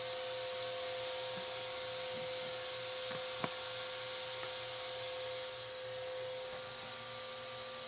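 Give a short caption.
Bissell AeroSwift vacuum cleaner running with a steady motor whine over rushing air.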